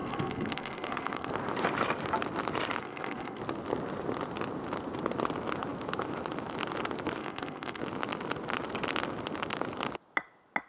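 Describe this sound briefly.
Campfire of dry sticks and brush burning, with a dense run of crackles and pops.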